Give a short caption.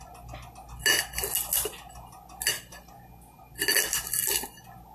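A kitchen knife clinking against a pan as broccoli leaves are cut up over it: about half a dozen separate, irregularly spaced clinks, each ringing briefly.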